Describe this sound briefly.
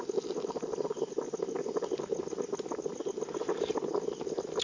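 Pot of soup boiling steadily over an open wood fire, with crickets chirping in the background.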